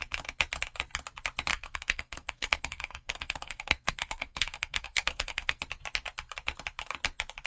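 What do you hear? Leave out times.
Continuous fast typing on a Skyloong GK87 Pro mechanical keyboard with Gateron G-Pro Brown tactile switches and MDA-profile PBT pudding keycaps, a dense run of key clacks.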